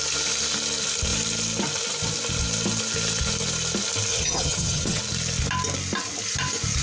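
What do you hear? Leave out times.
Sliced onions sizzling in hot oil in an aluminium pressure cooker.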